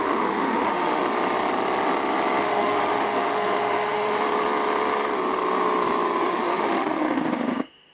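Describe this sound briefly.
Conley quarter-scale 50cc four-stroke V8 model engine, glow-plug fired on nitromethane fuel, running loud and fast. It is revved up and down several times.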